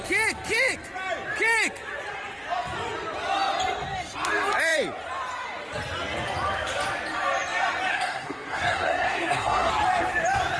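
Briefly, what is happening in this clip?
A basketball dribbled on a hardwood gym floor, bouncing again and again.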